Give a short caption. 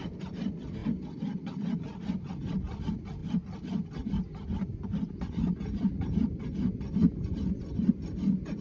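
Farrier's hoof rasp filing a horse's hoof wall in continuous back-and-forth strokes.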